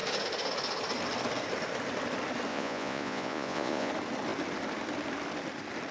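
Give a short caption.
Gauge 1 model train, a locomotive hauling a rake of coaches, running past on its track.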